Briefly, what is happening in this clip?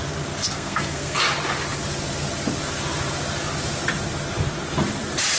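Injection moulding machine running a PET preform mould through its cycle.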